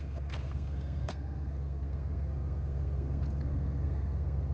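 A 1999 Chevy Silverado 1500's engine idling with its factory muffler removed, heard from inside the cab as a steady low drone. It is running at a high idle, and the owner says it has a large exhaust leak at the manifold.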